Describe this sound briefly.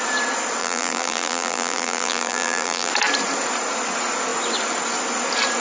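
Steady high-pitched drone of insects.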